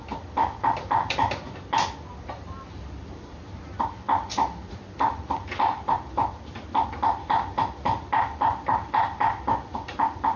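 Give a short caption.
Screwdriver turning screws out of a laser printer's plastic top frame.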